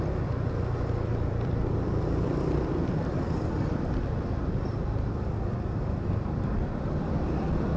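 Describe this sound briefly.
Motorbike engine running steadily while riding through street traffic, with the hum of other motorbikes and road noise around it.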